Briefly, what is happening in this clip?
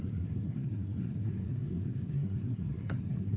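Steady low rumble of a Boeing 787-9's cabin noise, engines and rushing air heard from a window seat over the wing, as the airliner descends through cloud.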